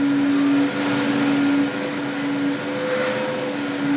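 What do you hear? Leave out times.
Steady electrical hum from the computer: one constant mid-pitched tone over a light hiss.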